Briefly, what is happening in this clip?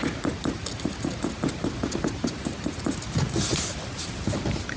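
Felt-tip permanent marker tapped again and again onto paper lying on a wooden table, dotting colour on.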